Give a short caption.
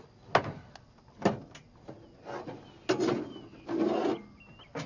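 Camping gear being handled in a pickup truck bed under a cap: several sharp knocks and clunks of items and containers set down and moved.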